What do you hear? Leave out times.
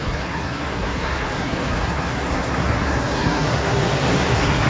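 A vehicle driving, its engine running low and steady under wind and road noise that slowly grows louder.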